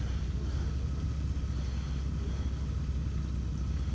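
A vehicle engine running steadily, a low, even rumble with no revving.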